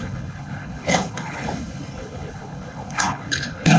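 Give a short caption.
Cloth being handled at a stopped sewing machine: soft fabric rustles and a few scattered light clicks and taps.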